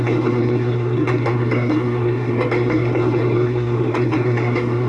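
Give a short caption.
Model train running past, the passenger cars rolling steadily along the track: a constant low hum under a rumbling wheel noise, with faint scattered clicks.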